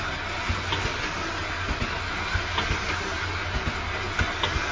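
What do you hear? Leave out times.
Eye-drop bottle filling, plugging and capping machine running.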